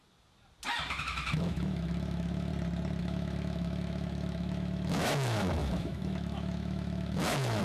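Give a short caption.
2014 Yamaha FJR1300's inline-four engine run with no exhaust pipes fitted, open at the headers.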